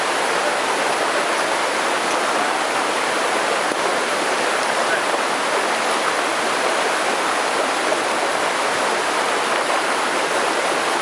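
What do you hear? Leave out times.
Steady rushing of running water, an even hiss with no let-up.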